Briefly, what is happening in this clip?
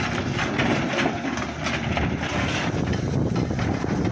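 SANY crawler excavator's diesel engine running under load while its bucket tips soil and rocks into a steel dump truck bed.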